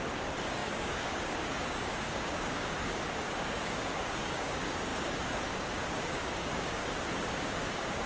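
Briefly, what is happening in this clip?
The Cèze river's whitewater rushing through rocky rapids and cascades, a steady, unbroken water noise.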